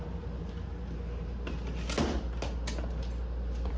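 A hard-shell suitcase being handled: one sharp knock about two seconds in, then a few lighter clicks and knocks, over a steady low hum.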